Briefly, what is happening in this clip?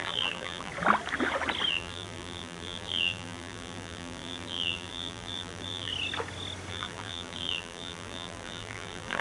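A steady high insect trill.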